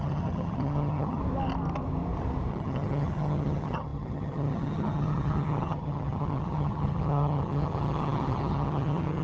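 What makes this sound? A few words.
traffic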